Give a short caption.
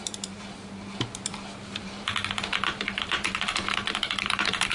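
Fast, continuous typing on a Keychron K4V2 mechanical keyboard with lubed and filmed Gateron Milky Yellow linear switches, a steel plate, tape mod and PE foam, and GMK keycaps.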